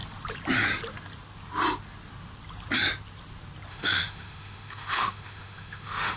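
A man exercising waist-deep in a pool, making short faint puffs about once a second, seven in all, in time with his forearms opening and closing through the water.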